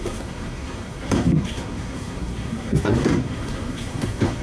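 A few light knocks and plastic clatters from handling a plastic dog-toilet tray and its drain hose. The loudest clusters come about a second in and about three seconds in.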